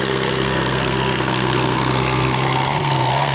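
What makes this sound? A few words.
tractor engine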